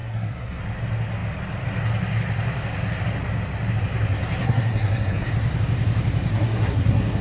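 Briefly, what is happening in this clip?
Sri Lanka Railways M6 class diesel locomotive No. 788 emerging from a tunnel and approaching, its engine's low rumble growing steadily louder.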